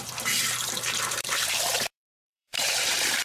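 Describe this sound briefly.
Water running from an outdoor hose bib into a glass measuring cup.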